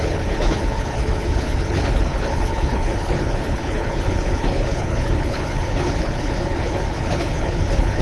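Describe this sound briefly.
Keihan 600 series electric train heard from inside the passenger car while running: a steady rumble of wheels on rail with scattered clicks over rail joints.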